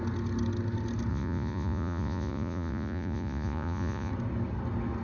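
A boat motor humming steadily at an even pitch.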